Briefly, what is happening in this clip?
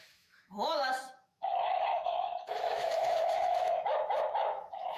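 Chi Chi Love Happy robotic plush chihuahua toy barking through its built-in speaker in answer to the "speak" voice command.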